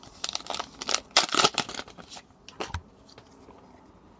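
Foil booster pack wrapper crinkling and tearing open in several short rustling bursts, then a single brief rustle near the three-second mark.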